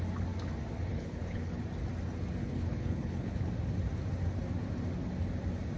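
Steady low rumble under a light even hiss, with a faint hum and no distinct events.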